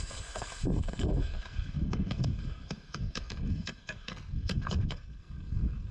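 A long-handled ladle stirring a large metal cooking pot over an open wood fire, with a low rumble throughout and a run of sharp clicks from about two seconds in.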